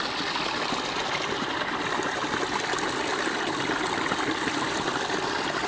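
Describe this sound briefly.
Small brook splashing over a little cascade of stones.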